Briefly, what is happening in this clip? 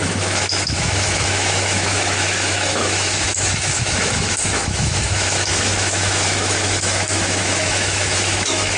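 Batter-coated bread pakora deep-frying in hot oil in a steel kadai, sizzling steadily, with scattered clicks and scrapes of a perforated steel skimmer against the pan as the pakora is turned. A steady low hum runs underneath.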